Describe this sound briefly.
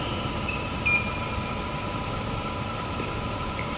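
Badminton racket strikes on a shuttlecock during a rally.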